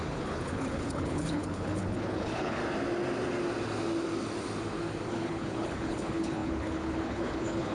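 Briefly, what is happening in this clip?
Busy city-street traffic noise, a steady wash of passing cars.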